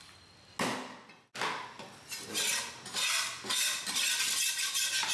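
Chinese cleaver chopping through a chicken on a wooden chopping block: a heavy chop about half a second in, then a quick run of knocks and scrapes of the steel blade against the block.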